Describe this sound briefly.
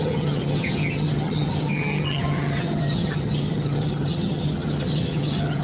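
Birds chirping outdoors: many short, scattered chirps and calls, over a steady low hum.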